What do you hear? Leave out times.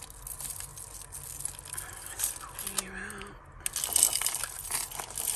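Costume jewellery handled in a heap: glass faux pearl strands, chains and metal pieces clicking and rattling against each other as a multi-strand necklace is pulled free, with some crinkling of plastic packaging.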